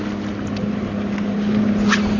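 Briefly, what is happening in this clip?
A steady low electric hum from the bass boat's equipment.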